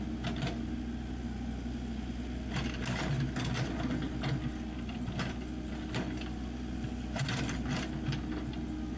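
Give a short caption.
Komatsu PC78US mini excavator's diesel engine running steadily while digging, with repeated clanks and scrapes as the bucket bites into the soil.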